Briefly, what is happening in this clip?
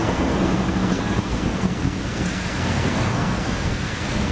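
Heavy rain.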